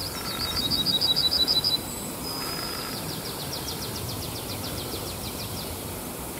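Small songbirds singing over a faint hiss: a run of about ten quick repeated high notes that stops abruptly about one and a half seconds in, then a brief thin high note and a short whistle, followed by a long, quieter trill of rapid downward-slurred notes that ends about five and a half seconds in.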